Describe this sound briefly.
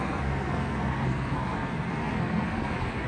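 Steady city road traffic noise heard from a sidewalk.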